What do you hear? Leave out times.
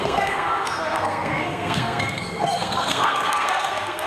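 Basketball game sounds in a gym.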